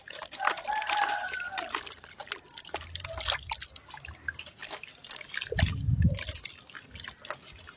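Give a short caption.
Wet sand-cement chunks crushed by hand and crumbling into a basin of water.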